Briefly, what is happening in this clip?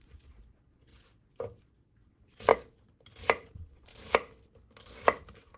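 Kitchen knife chopping an onion on a wooden cutting board.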